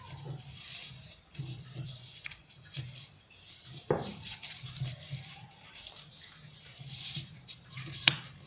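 Paper rustling and crinkling as hands fold and crease a paper airplane, with two sharp taps, one about halfway and a louder one near the end.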